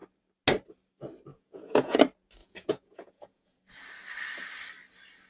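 A sharp click and a few light knocks and clicks, then compressed air hissing steadily from an air blow gun for about two seconds, starting about four seconds in.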